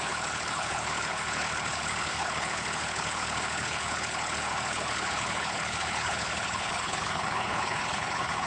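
Diesel tractor engines running steadily at an even speed, with no revving.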